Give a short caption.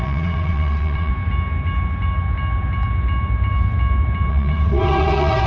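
A BNSF freight locomotive's air horn, sounding as a chord, blows five blasts, long, short, long, short, long, for a grade crossing as the train approaches.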